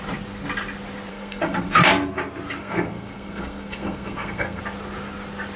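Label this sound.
MIG welder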